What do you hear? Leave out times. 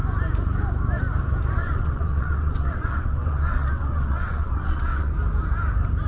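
Many birds calling at once: a dense chatter of short, overlapping rising-and-falling calls, over a steady low rumble.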